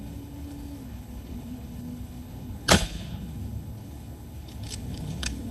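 A single shot from a Macavity Arms MA2 .30-calibre PCP air rifle: one sharp crack about three seconds in, a full-power shot that the chronograph clocks at 847 feet per second. Two much fainter clicks follow near the end.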